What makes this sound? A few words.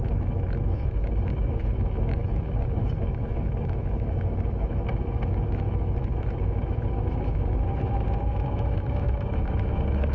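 dog sled rig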